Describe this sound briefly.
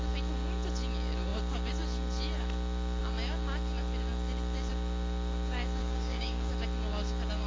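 Loud, steady electrical mains hum: a constant low drone with a stack of overtones that does not change.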